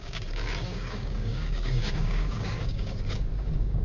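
A 2008 Volkswagen Jetta's engine idling steadily, heard from inside the cabin, with scraping and a few light clicks from the manual gear lever being worked to find reverse.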